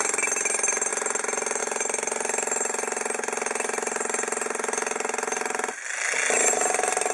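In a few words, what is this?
jackhammer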